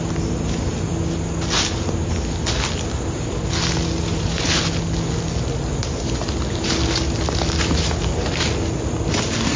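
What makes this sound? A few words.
hatchet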